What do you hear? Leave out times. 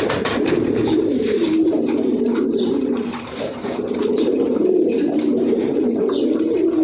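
Domestic pigeons cooing continuously, several at once in overlapping low coos.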